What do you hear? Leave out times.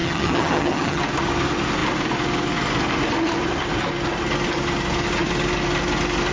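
Volvo compact excavator's diesel engine running steadily under work.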